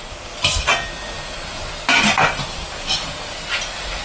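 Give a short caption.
Ceramic rice bowls and the metal pot of an electric rice cooker clinking as rice is dished out and bowls are handled: a few sharp clinks.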